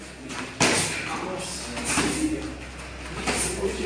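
A single sharp impact about a second in, a strike landing during Muay Thai sparring, followed by faint voices in the hall.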